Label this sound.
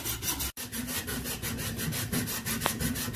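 pipe scrubbing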